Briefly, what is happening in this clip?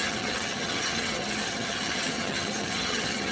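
Hottop electric drum coffee roaster running mid-roast: a steady motor hum and whir as the drum turns the tumbling beans.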